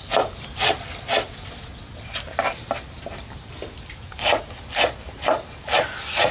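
Rhythmic scraping strokes by hand, about two a second, in three short runs with brief pauses between them.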